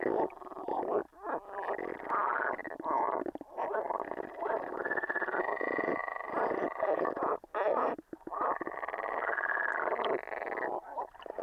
Utena, Lithuania, frogs chorus on hydrophone
very special season of the year. green beasts are everywhere, so let's listen to their chorus. hydrophone recording.